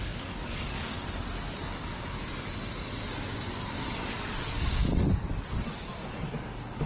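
Water from a garden hose splashing into a plastic bowl, a hiss that grows louder and then cuts off suddenly a little past halfway, with a loud gust of wind on the microphone just before it stops.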